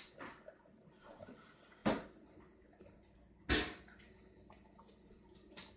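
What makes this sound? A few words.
dog eating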